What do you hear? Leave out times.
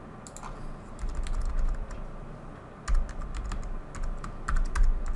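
Typing on a computer keyboard in several short bursts of keystrokes, a user name and password being entered.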